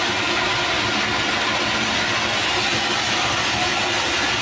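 Egg omelette frying in oil in a wok: a steady sizzle.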